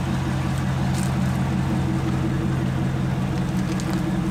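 A steady low drone made of a few held tones that do not change in pitch or loudness.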